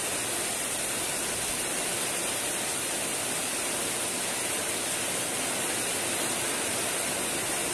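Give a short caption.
Heavy tropical rain falling steadily on clay-tile roofs and banana leaves, with water streaming off the eave.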